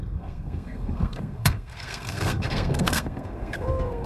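Small hard wheels rolling over rough asphalt with a steady low rumble, broken by a few sharp clacks around the middle.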